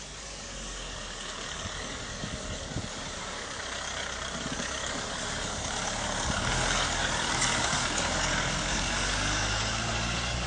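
Mitsubishi L200 pickup's engine running as the truck drives over snow-covered ground, getting steadily louder as it approaches. Near the end there is a louder, rougher stretch with wind buffeting the microphone as the truck starts up a steep bank.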